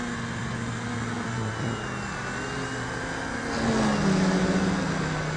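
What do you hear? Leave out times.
RC Logger Xtreme quadcopter's electric motors and cracked 138 mm propellers whining in flight, heard from its onboard camera. Several tones slide down and back up as the throttle changes.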